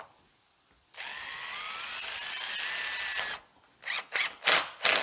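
Cordless drill driving a screw through corrugated metal roofing into a wooden furring strip, its motor whine rising in pitch for about two seconds before it stops abruptly. Several short, sharp bursts follow near the end.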